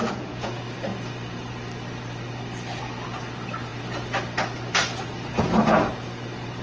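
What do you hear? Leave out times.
Refrigerator and freezer doors being opened and shut, with sharp knocks and rattles of items being handled inside.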